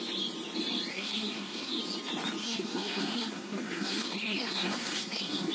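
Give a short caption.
Bare fingers mixing and squeezing cooked rice on a steel plate: faint, sticky squishing with small clicks, over a steady low hum.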